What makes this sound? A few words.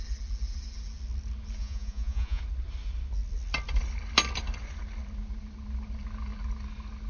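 boat motor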